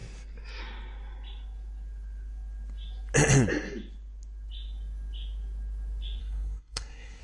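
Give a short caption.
A man's voice in short, low murmurs and breaths.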